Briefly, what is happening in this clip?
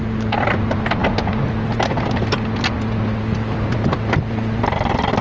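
Metal clinks, taps and rattles of hand tools and the wheel axle being worked out of an Indian FTR1200 motorcycle's wheel, with a few longer scrapes. The axle is bone dry and binds, so a quick job turns into a long struggle.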